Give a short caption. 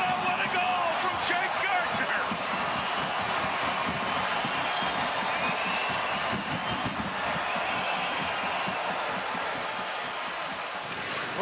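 Ice-hockey arena ambience: a steady crowd hubbub.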